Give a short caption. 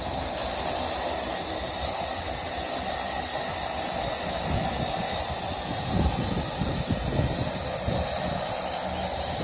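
Z Lion 10 agricultural spraying drone in flight: the steady hum of its electric rotors grows louder as it approaches and descends.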